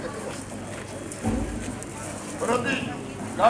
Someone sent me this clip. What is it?
Speech > Solo speech
Feriante Feria de Salto Montevideo
A vendor says "Vamo arriba" the Feria de Salto local market. A vibrant open-air market where you can find everything from fresh produce to antiques, reflecting the local culture and traditions. Recorded with a Tascam DR 03.
fair, field-recording, market, south-america, uruguay, vendor, VOCAL